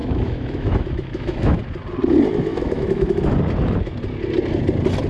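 A 250 dirt bike's engine revving up and down in uneven bursts as it is ridden over rocks, with a few sharp knocks of the bike striking rock.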